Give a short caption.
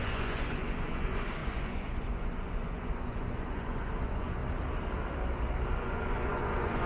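City road traffic.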